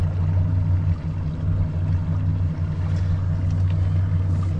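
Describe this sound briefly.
A fishing boat's motor running steadily at low speed, a continuous low hum.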